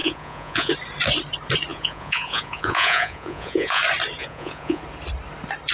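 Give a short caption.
Close-miked eating sounds.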